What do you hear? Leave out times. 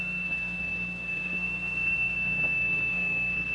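A steady, high-pitched pure tone: the higher note fed through a crystal to set a triangular plate vibrating.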